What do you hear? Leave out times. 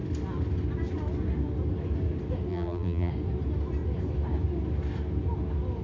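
Hong Kong MTR M-Train electric multiple unit running, heard from on board: a steady rumble of wheels and running gear.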